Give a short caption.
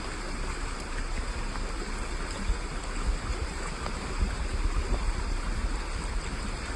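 Steady rushing of a small stream flowing, an even wash of water noise with a low rumble underneath.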